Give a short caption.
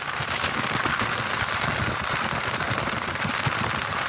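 Passenger train running on the rails at speed: a steady rush of wheel-and-rail noise with dense fine crackling.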